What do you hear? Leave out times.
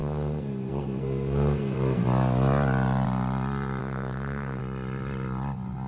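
A racing quad bike (ATV) engine is driven hard past close by on a dirt course.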